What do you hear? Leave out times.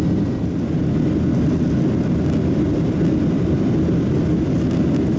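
Boeing 737-800's CFM56 jet engines heard from inside the passenger cabin.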